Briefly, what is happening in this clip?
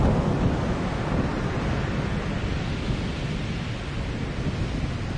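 Thunderstorm: steady heavy rain and rumbling.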